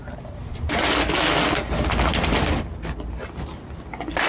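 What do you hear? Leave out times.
Masking tape being pulled off the roll and torn, amid light clicks and knocks of black plastic nursery pots being handled.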